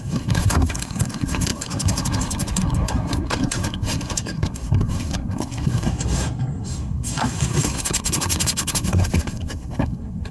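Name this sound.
hand tools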